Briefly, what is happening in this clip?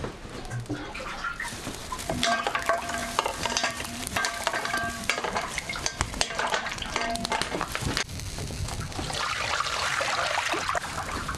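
Food frying in a pan while it is stirred: a utensil scrapes and knocks against the pan over a sizzle.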